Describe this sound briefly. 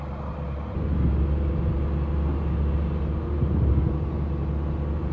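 Caterpillar 330C hydraulic excavator's diesel engine running, its note rising and falling under hydraulic load as it digs.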